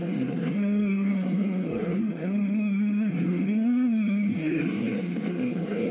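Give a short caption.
Electric motors and propellers of a 250-size FPV racing quadcopter heard from its onboard GoPro: a loud, continuous buzzing hum whose pitch wavers up and down again and again as the throttle changes.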